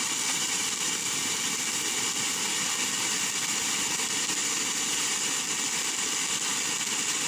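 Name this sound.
firework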